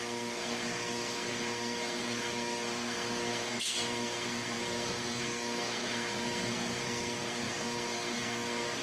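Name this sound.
electrical hum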